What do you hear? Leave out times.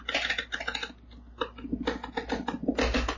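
Two metal spatulas rapidly chopping and tapping on the steel cold plate of a rolled-ice-cream pan, working whipped cream and blueberries.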